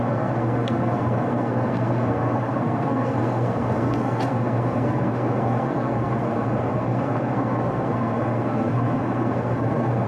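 Steady low mechanical hum that does not change, with a few faint light ticks scattered through it.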